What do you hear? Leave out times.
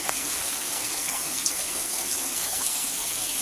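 A small rocky forest stream trickling and flowing steadily, with a few faint, short ticks scattered through it.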